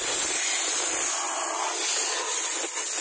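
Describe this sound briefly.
Compressed air hissing hard from an air-compressor blow gun as it blasts dust out of the ATV's open CVT clutch housing, pulleys and drive belt.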